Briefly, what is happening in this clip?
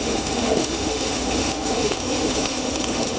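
Steady crackle and hiss of a GMAW (MIG) welding arc in surface tension transfer mode, laying the root pass on a steel plate overhead.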